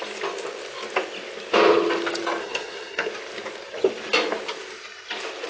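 Sheep and goats jostling and feeding at a trough: steady scuffling, rustling and crunching with scattered clicks. A sudden louder knock about one and a half seconds in, followed by a brief held tone, is the loudest moment.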